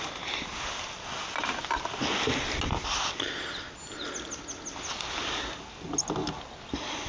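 Handling noise in a canoe while a bass is unhooked in a landing net: a few sharp knocks of gear against the canoe, the loudest about three seconds in, with smaller clatter later.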